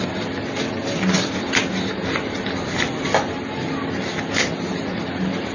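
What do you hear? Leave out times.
Origami paper being folded and creased by hand: soft, irregular rustling and crinkling, with a few sharper snaps as folds are pressed flat.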